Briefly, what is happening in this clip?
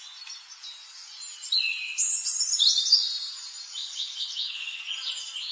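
A songbird singing.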